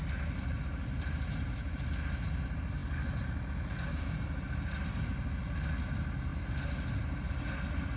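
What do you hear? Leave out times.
Ford New Holland 7840 tractor's six-cylinder diesel running steadily under load as it pulls a New Holland Hayliner 370 small square baler picking up hay, with repeated faint knocks from the baler's works.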